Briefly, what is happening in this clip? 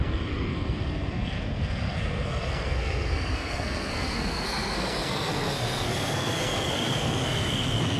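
B-52 Stratofortress's eight TF33 turbofan jet engines at takeoff power, a rumble that grows steadily louder as the bomber rolls, lifts off and climbs out overhead.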